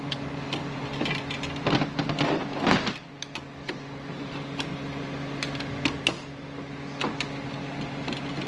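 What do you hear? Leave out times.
Irregular small metallic clicks, taps and scrapes of a screwdriver and snap ring against a metal transmission clutch housing as the snap ring is worked into its groove by hand.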